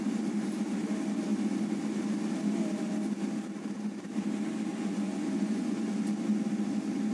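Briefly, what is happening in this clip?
Steady drone inside an airliner cabin as the plane taxis: engines at low thrust and cabin air, with a constant hum, and faint voices in the background.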